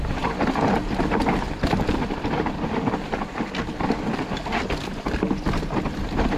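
Mountain bike descending a dirt trail at speed: tyres on dirt and the bike rattling over bumps in quick, irregular knocks, with wind rushing over the microphone.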